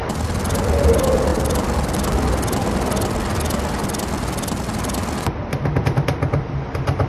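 Steady rumble of passing traffic. In the last two seconds, a rapid series of light, sharp taps from a small hammer striking a knockdown punch held against the door panel, knocking down the high spots around the dent.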